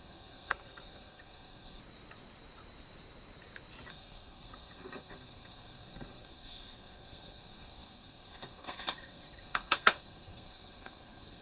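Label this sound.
handling noise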